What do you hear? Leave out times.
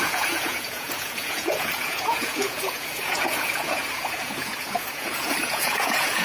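Pool water splashing and trickling as a group of birds swims and dives.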